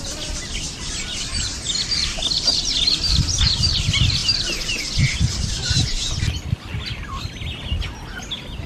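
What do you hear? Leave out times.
Small birds chirping and calling in many quick short notes.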